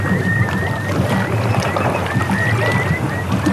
Lithuania - Harbour at night
Recordist: Anita Černá
Description: Night recording next to a crane in the harbour. Water sounds and a lot of seagull noise. Recorded with ZOOM H2N Handy Recorder.